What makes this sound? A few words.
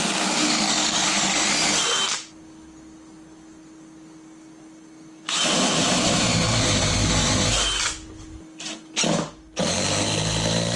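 cordless drill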